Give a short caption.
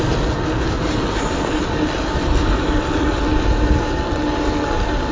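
Electric bike's motor whining at a steady pitch while riding along a tarmac road, over a low rumble of tyres and wind on the microphone.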